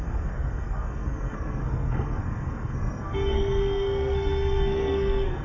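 A car horn held for about two seconds on one steady note, starting about three seconds in, over the low rumble of road and engine noise inside a moving car.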